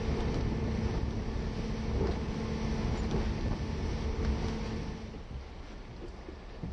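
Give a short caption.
Boat's outboard motor running steadily under way, with a constant rumbling drone, under rushing wind and water noise.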